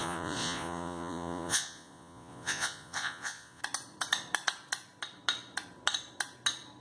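A metal spoon tapping and scraping against the rim of a small glass bowl to knock ginger-garlic paste out of it: a quick irregular run of light clicks, about four or five a second, after a faint steady hum.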